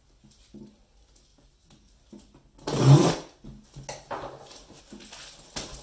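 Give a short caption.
A cardboard boot box in a plastic shipping mailer being handled on a table.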